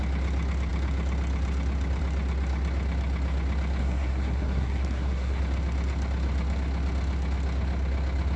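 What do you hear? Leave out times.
Belarus T-40A tractor's air-cooled diesel engine, just started, running steadily at idle with a deep, even note.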